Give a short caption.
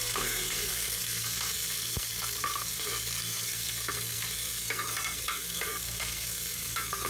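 Chopped garlic and chilli pieces sizzling in hot oil in an aluminium pot, stirred with a spatula that scrapes and knocks against the pot with many short clicks over a steady hiss of frying.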